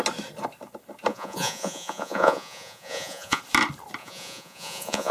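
Irregular clicks, taps and short scrapes of a screwdriver, screws and a metal mobile-radio mounting bracket being worked against the underside of a desk.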